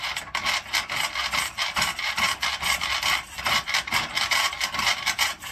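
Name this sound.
hand tool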